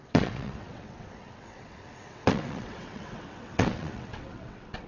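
Aerial firework shells bursting overhead: three loud booms, about a third of a second in, at two and a half seconds and near four seconds, each trailing off in an echo, then two fainter pops near the end.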